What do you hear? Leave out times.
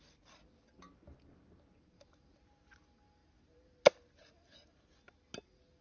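Knife chopping through a plucked bird's carcass onto a wooden chopping block: four sharp chops.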